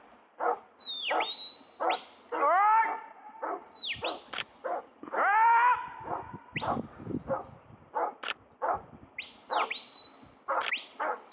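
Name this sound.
dog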